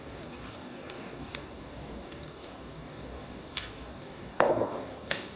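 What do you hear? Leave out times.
A few faint clicks and taps.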